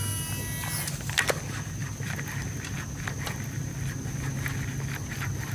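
A cast with a baitcasting reel: a faint whine from the spinning spool falls in pitch over the first second, then one sharp click about one and a half seconds in. After that, faint ticks over a low steady hum as the lure is retrieved.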